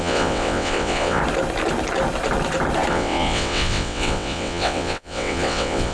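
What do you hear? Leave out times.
Hand whisk beating cake batter in a glass bowl.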